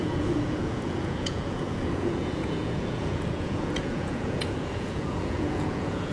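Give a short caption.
Steady low rumble of background noise, with a few faint clicks scattered through it.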